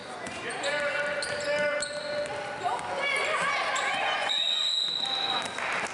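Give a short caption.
A basketball bouncing on a hardwood gym floor during play, with players and spectators shouting and calling out, all echoing in a large gymnasium.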